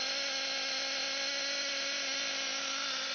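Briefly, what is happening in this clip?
1/8-scale nitro RC buggy's small glow-fuel engine running at a steady high idle.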